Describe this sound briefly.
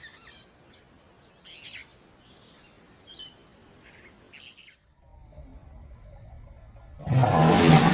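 African elephant trumpeting.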